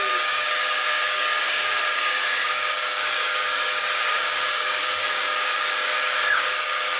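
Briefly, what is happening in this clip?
Dyson vacuum cleaner running steadily, a loud hiss with a high whine on top.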